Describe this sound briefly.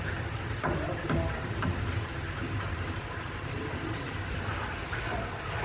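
Spinach sizzling in oil in a pan over a gas burner: a steady sizzle with occasional sharp clinks and knocks of a metal utensil against the pan as it is stirred.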